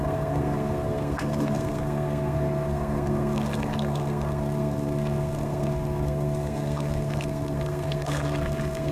Costabela, Rijeka, sea-boat
Sea, boat approaching ..
recording setup: M/S (Sony stereo condenser via Sony MD @ 44100KHz 16Bit
Rijeka, Croatia, 22 April 2002